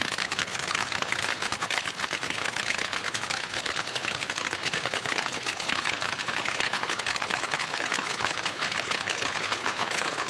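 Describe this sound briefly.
Drag-racing engine running at close range, heard as a loud, dense, steady crackle.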